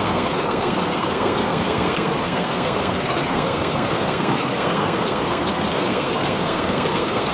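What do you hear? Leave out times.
Steady rain falling, an even hiss with no pauses or changes.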